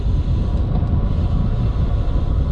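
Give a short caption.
Wind rushing over the microphone and tyre road noise from a road bike ridden at speed: a steady heavy rumble, with a higher hiss that swells and fades several times.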